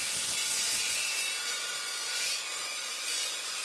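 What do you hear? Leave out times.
Evolution Evosaw 355 14-inch metal-cutting chop saw with its carbide-tipped blade running with a steady high whine.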